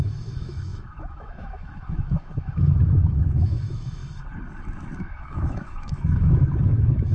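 Scuba diver breathing underwater through a regulator: three breaths, each a low rumble of exhaled bubbles followed by a short hiss as the regulator delivers air on the inhale, about every three and a half seconds.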